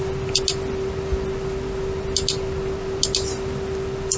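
Computer mouse clicking four times, each click a quick press-and-release pair of ticks, over a faint steady electrical hum.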